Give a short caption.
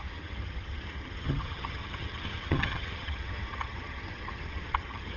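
Rushing river water of a shallow rapid around a kayak, with paddle strokes and splashes against the hull making scattered small ticks and splashes.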